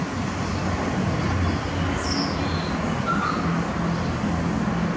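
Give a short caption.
Steady outdoor city background.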